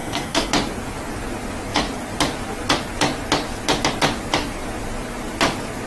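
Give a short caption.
Stylus tapping and clicking on the glass of an interactive touchscreen display while handwriting: sharp, irregular clicks in quick clusters, with short pauses between words.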